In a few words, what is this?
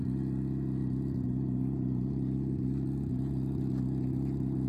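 motorcycle engine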